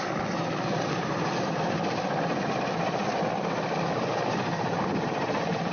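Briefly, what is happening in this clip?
Large helicopter flying low close by, its rotor and turbine engines running loud and steady.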